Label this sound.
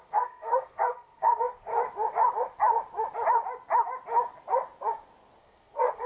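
dog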